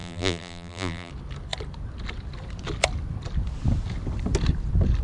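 Small handling noises aboard a fishing kayak: several light knocks and clicks, spaced irregularly, over a low rumble that grows louder in the last two seconds.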